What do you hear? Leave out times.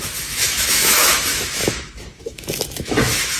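Sulcata tortoise eating, taking several separate tearing, crunching bites of its food.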